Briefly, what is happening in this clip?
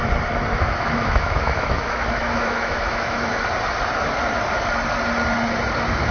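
John Deere 6195R tractor's six-cylinder diesel engine running steadily as the tractor drives at low speed, with a low hum that fades in and out.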